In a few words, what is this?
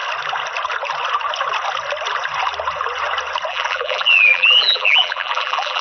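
thrush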